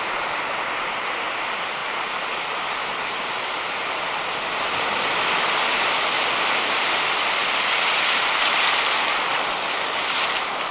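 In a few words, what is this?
ambient noise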